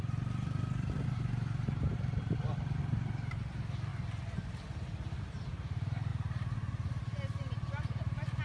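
Motorcycle engine pulling a Cambodian tuk-tuk carriage, running steadily, heard from the carriage just behind it, with brief voices near the end.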